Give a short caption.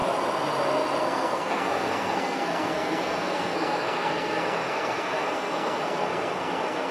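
Steady whine of radio-controlled scale dump trucks' electric drive motors and gearboxes as they drive, the pitch shifting slightly with speed, over a constant background noise.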